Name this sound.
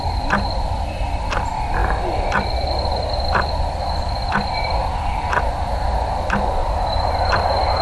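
clock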